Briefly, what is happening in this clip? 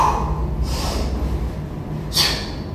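Forceful breathing of a kettlebell lifter under exertion.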